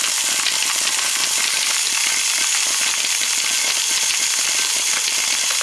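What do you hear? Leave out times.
Homemade soda-bottle airsoft machine gun firing on full auto. A steady rush of compressed air from the blow nozzle carries a dense, rapid rattle of BBs churning in the plastic bottle and shooting out of the barrel.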